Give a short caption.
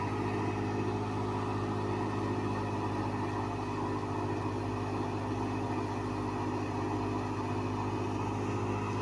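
Tractor-driven grain thresher running steadily, its drum and blower whirring over the drone of the Fiat 640 tractor's diesel engine held at about 1600 rpm.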